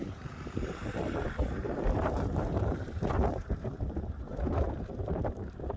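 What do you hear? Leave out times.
Wind buffeting the phone's microphone in uneven gusts, a low rumble that swells and eases several times.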